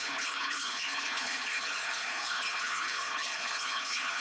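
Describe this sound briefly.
Many large cowbells clanging together without a break as a herd of cows walks past, the bells swinging on their neck straps with each step into a dense, overlapping jangle of many pitches.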